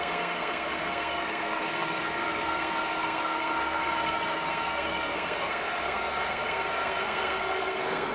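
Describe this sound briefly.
Medical linear accelerator (LINAC) humming steadily with several fine whining tones as its gantry moves around the couch.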